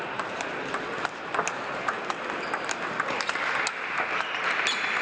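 Table tennis balls clicking sharply and irregularly off bats and tables, from the rally at hand and from other tables in play around it. Under the clicks runs a steady background noise of a large hall, which grows somewhat louder about three seconds in.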